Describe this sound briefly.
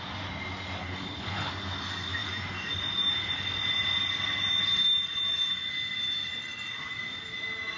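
Intermodal freight train's well cars rolling past at close range.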